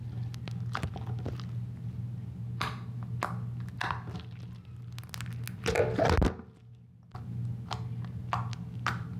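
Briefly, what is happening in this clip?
Clear slime squeezed and kneaded by hand, giving off many sharp, irregular clicks and pops.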